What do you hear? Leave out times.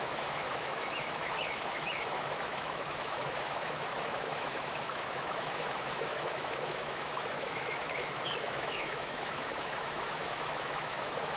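Waterfall and river water rushing steadily over rocks.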